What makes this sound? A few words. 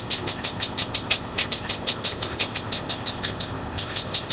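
heron chick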